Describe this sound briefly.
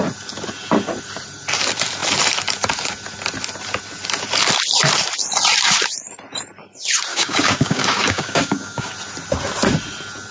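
Dry scratching and rustling of hand tools working on a small icon panel, in irregular short strokes.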